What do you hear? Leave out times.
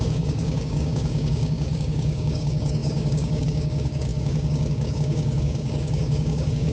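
Fox-body Ford Mustang drag car's engine idling with a rough, choppy lope.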